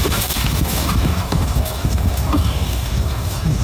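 A horse galloping across a grass pasture: a quick, irregular run of hoofbeats on the turf.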